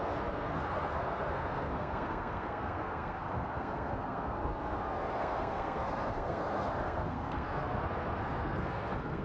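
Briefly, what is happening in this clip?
Steady rush of heavy motorway traffic.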